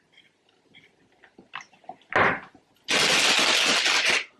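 A single thump about two seconds in, then a little over a second of loud crinkling rustle from a paper takeaway bag as a small dip pot is pulled out of it.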